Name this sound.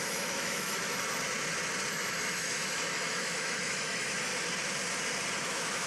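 helicopter engine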